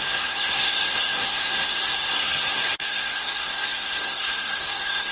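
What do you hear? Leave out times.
Homemade metal lathe running steadily while a tool turns a threaded steel rod: a steady motor hum with a constant whine.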